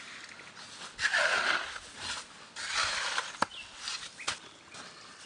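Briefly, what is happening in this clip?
A shovel digging and scraping into gravelly soil in several short strokes, with a few sharp knocks of stone on stone, as an irrigation channel is cleared and reshaped.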